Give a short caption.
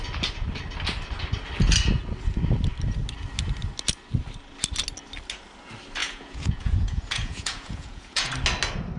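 Clicks and knocks of a person climbing a steel windmill tower, gloved hands and boots striking the galvanised rungs and braces, over a low rumble of wind buffeting the microphone.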